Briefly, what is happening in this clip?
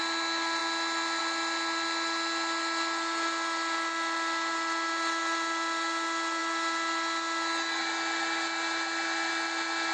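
Electric heat gun running steadily: its fan motor gives a constant whine over a rush of blown hot air as it shrinks heat-shrink tubing.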